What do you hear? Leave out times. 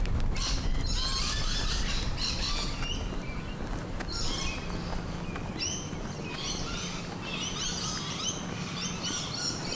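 Australian bush birds chirping and calling, several quick bright trills and chirp phrases repeating with short gaps.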